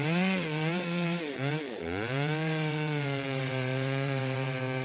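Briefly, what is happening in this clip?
Two-stroke gasoline chainsaw cutting into a tree stump, its engine note sagging under load as the chain bites and picking back up, over and over.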